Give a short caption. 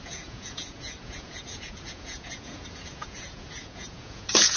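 Paintbrush working acrylic paint onto a canvas in many short strokes and dabs.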